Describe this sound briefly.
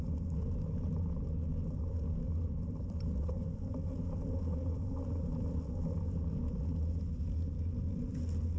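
Steady loud wind noise on a cyclocross bike's onboard camera microphone, over the low rumble of knobby tyres rolling on mud and wet tarmac at race pace.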